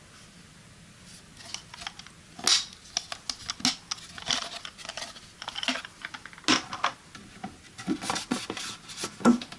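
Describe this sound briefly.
Hard plastic food storage container handled up close: scattered sharp clicks, taps and knocks of its plastic body and lid, with the rustle of its cardboard label insert being taken off.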